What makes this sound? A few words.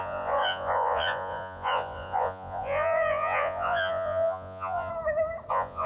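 beagle pack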